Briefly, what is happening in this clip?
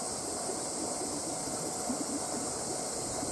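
Akechi Railway single-car diesel railcar running slowly along the line, faint with distance, under a steady high-pitched hiss.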